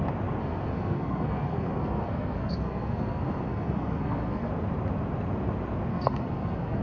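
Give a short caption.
Steady rushing background noise.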